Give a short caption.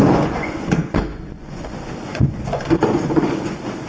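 Door being handled.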